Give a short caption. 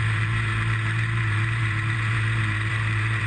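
Steady drone of a small aircraft's motor, heard from a camera mounted on the aircraft, holding an even pitch with a steady high whine over it.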